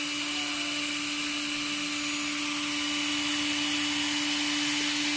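Makita DDF458 18V cordless drill's brushed motor running with no load at a constant speed: a steady whine, checking the drill after its carbon brushes and brush holder were replaced.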